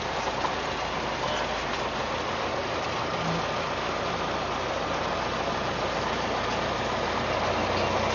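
Engine and propeller of a small single-engine plane running steadily, heard inside the cabin as a dense, even drone; a low steady hum comes in near the end.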